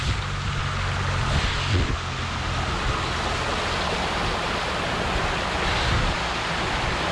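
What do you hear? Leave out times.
Recumbent trike wheels ploughing through shallow floodwater, throwing up spray: a steady rushing splash with several louder surges.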